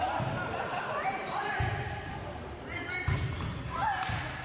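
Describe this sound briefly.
Indoor volleyball play in a large, echoing gym: repeated sharp smacks of the ball being hit and bouncing on the wooden floor, among players' calls and chatter.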